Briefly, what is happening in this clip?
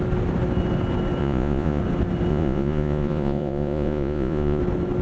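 Sport bike engine running at a steady cruising speed with an unchanging pitch, over heavy low wind and road rumble on the microphone.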